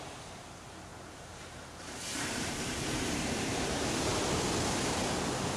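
Sea surf breaking and washing onto the shore in a steady rush, swelling louder a little over one and a half seconds in as a wave comes in.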